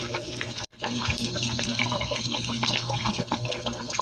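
Pot of mung bean soup with rice noodles bubbling on the boil, a watery gurgling with many small pops. It cuts out for an instant about a second in.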